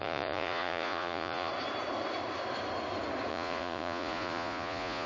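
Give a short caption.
Airbus A330 twin-engine jet on final approach and touching down: a loud, steady engine rumble with a high whine that slowly falls in pitch.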